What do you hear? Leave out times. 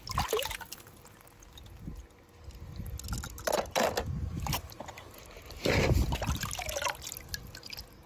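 Toy cars splashing and being moved about in water, with drips and a few sharp knocks spread through.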